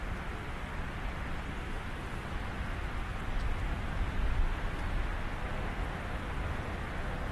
Bald Eagle Regional Park, County Rd, White Bear Township, MN, USA - Bald Eagle Regional Park
Ambient sounds of the parking lot of the Bald Eagle Regional park. Road noise from nearby Highway 61, some birds, and vehicles coming into the parking lot can be heard.
Recorded using a Zoom H5